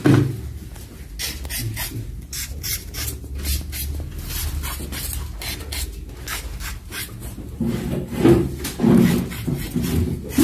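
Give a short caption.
Scraping and rubbing of insulated lead wires handled on a freshly wound electric-motor stator, with many small clicks.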